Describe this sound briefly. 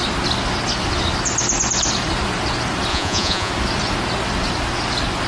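Kitchen knife dicing a tomato on a ceramic plate: light, irregular taps of the blade over a steady background hiss.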